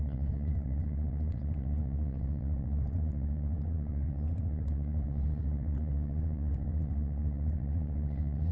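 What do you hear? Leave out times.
Steady low hum throughout.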